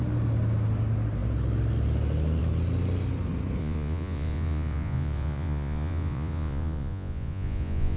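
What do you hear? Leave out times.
Heavy diesel logging trucks passing on the road with engine and tyre noise and other traffic.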